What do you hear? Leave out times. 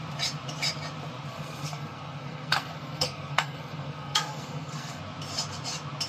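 Metal spatula scraping and clinking against a steel kadhai as fried parwal pieces are scooped out into a bowl: a scattered series of sharp clinks over a steady low hum.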